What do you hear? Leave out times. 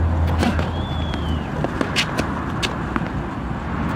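Tennis rally on a hard court: sharp pops of racket strings striking the ball, near and far, with ball bounces and shoe scuffs and footsteps between them.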